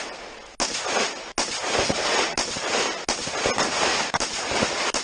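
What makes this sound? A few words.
rifle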